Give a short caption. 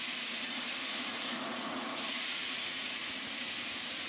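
Water-cooled stone-cutting saw running in a factory: a steady hiss with a faint low hum under it.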